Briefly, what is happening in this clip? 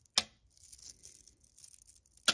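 Small smooth ferrite magnet pebbles clicking and rattling against each other.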